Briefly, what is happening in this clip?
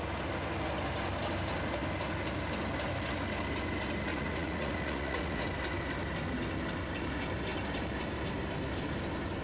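Railway train running with a heavy, steady engine sound.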